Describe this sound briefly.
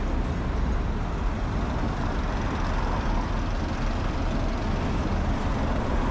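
City street traffic: a tram and double-decker buses running past close by, with a steady low engine rumble throughout.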